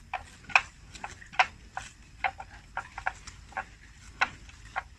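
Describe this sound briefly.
Water buffalo cropping grass close by.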